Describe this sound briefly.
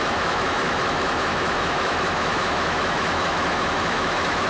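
Tuned 16-litre Scania V8 diesel of an R500 truck, idling steadily and very loudly.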